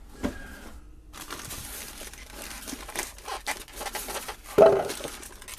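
Plastic bag wrapping crinkling and polystyrene foam packing blocks rubbing as they are pulled off by hand, with one louder, short rub about five seconds in.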